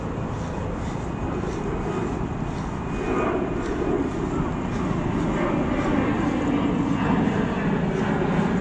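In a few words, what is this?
aircraft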